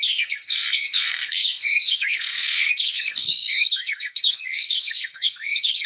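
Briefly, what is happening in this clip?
Male Asian pied starling (jalak suren) singing a long, nearly unbroken run of quick, varied notes and glides, with a few short breaks.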